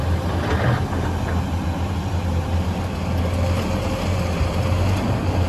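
Heavy quarry machinery running with a steady low hum, as a loaded Terex TR70 haul truck pulls away from a Hyundai R800LC-8 excavator running on electric power.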